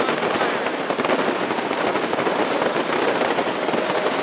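Fireworks and firecrackers set off in the burning falla, crackling in a dense, unbroken barrage at a steady loud level.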